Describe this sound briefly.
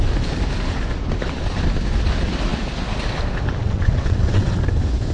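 Wind buffeting a GoPro MAX microphone on a fast downhill ski run, with skis hissing and scraping over packed snow.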